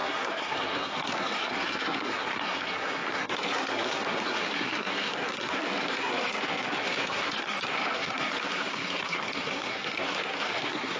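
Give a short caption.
Plastic wheels of a battery-powered John Deere ride-on toy tractor and its trailer crunching and crackling over gravel, with a faint steady whine from the electric drive.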